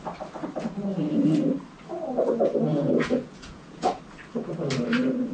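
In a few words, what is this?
chicken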